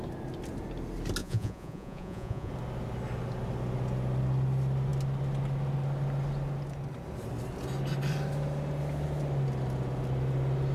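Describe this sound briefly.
Car engine and road noise heard from inside the cabin while driving.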